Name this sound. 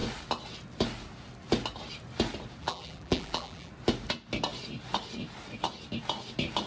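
wok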